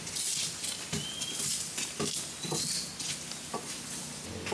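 Rustling of a bundle of leafy branches being handled, with scattered light knocks and clicks about once a second, as plant material is gathered for an herbal elephant medicine.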